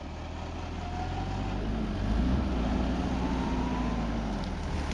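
Mitsubishi Pajero's engine running under light throttle as the vehicle crawls forward over rough ground while being winched; the engine grows louder over the first couple of seconds, then holds steady.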